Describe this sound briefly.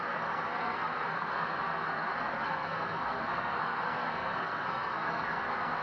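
Steady road and tyre noise of a car driving through a road tunnel, heard inside the cabin.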